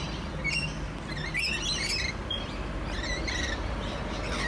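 Birds chirping: several short chirps and trills come in scattered groups over a faint steady background.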